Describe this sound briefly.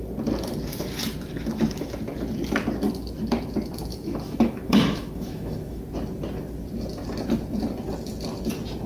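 Hands handling and twisting electrical wires into a twist-on wire connector at a switch box: small clicks, rustles and taps of wire and plastic.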